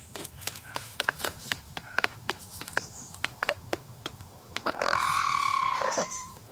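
Hens pecking snack from a plastic tray, a quick irregular run of sharp taps. About four and a half seconds in, one hen gives a single drawn-out call of about a second and a half that drops in pitch at the end.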